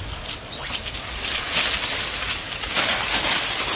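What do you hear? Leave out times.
Leaves and branches rustling in repeated bursts as pig-tailed macaques move through the undergrowth and climb the trees.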